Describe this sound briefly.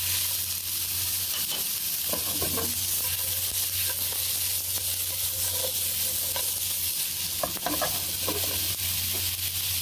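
Sliced onions sizzling in a little cooking oil in a nonstick wok, with a steady hiss. They are stirred with a wooden spatula that scrapes and knocks against the pan now and then. A steady low hum runs underneath.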